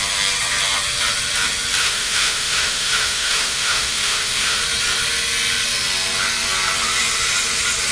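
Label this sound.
electric toothbrush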